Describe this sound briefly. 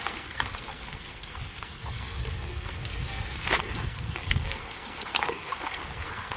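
Water splashing as a hooked carp thrashes at the surface and is scooped into a landing net, several sharp splashes.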